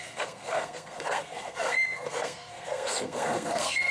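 Cloth towel rubbed and scrubbed over a washed bird-cage part in quick, irregular strokes, drying it after washing.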